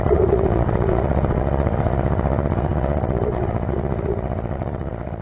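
Utility ATV engine running steadily at a constant speed, fading out near the end.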